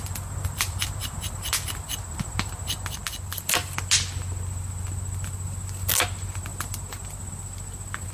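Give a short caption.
Knife slicing a carrot into rounds on a wooden cutting board: irregular sharp knocks of the blade meeting the board, three of them much louder, with lighter clicks between.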